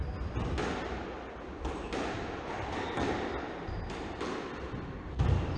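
Squash rally: the ball cracking off rackets and walls every second or so, with the players' footsteps and short shoe squeaks on the wooden court floor.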